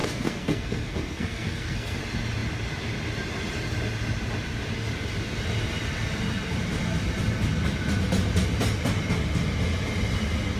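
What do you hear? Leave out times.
Freight train's container wagons rolling past close by, a steady rumble of wheels on rail with a clickety-clack of wheels over rail joints here and there.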